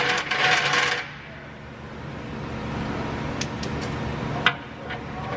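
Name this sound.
ratchet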